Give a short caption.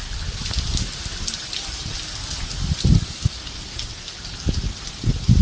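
Hailstorm with heavy rain: a steady hiss of rain, many sharp ticks of hailstones striking, and scattered dull thumps.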